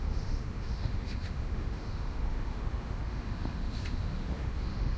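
A bird singing: a run of quick arched chirps, about three a second, through the first two seconds, then a long, thin, steady whistled note about three and a half seconds in, and more arched notes near the end, over a steady low rumble.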